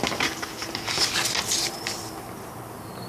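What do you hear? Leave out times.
A paper instruction leaflet rustling and crackling as it is handled.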